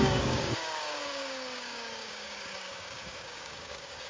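Brushless motor and drivetrain of an Arrma Limitless RC car, wheels spinning free in the air, winding down after full throttle: a whine that falls steadily in pitch and fades. The low rumble drops out under a second in.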